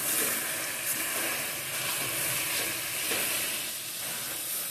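Seasoned chicken pieces sizzling in a pot over a gas burner as they are stirred with a spatula, a steady hiss with soft scraping and shuffling.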